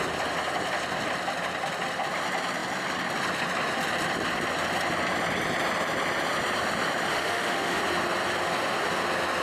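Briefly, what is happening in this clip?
Kubota DC105X combine harvester working through standing rice: its diesel engine runs steadily under load together with the cutting and threshing machinery, one continuous loud mechanical noise.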